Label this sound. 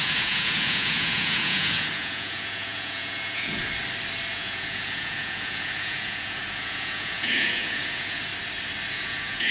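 car wash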